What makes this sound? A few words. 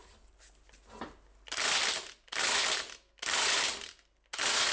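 impact driver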